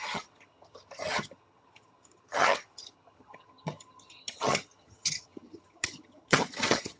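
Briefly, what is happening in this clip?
Sealed cardboard trading-card boxes being slid and handled, their plastic shrink wrap crinkling.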